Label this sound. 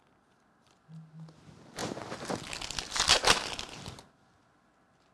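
card pack wrapper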